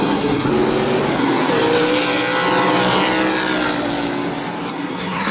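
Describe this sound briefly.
Open-wheel modified race cars' engines running hard around a short oval.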